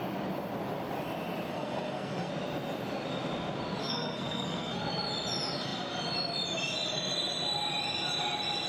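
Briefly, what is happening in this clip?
Bombardier T1 subway train pulling into the station with a steady rolling rumble.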